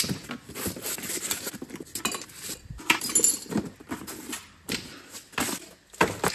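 Metal hand tools being picked up off a pallet and knocked together: scattered clinks and clunks of hammers, pliers and cordless tools, with a few louder knocks near the end.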